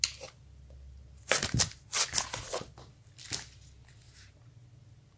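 Crinkling and rustling of a clear plastic comic book sleeve being handled, in a run of short bursts about one and a half seconds in, with a few lighter rustles after.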